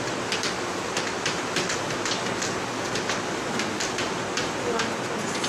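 Steady room hiss in a small hall, broken by faint, irregular clicks and ticks, about a dozen of them, starting about half a second in, with a faint distant voice near the end.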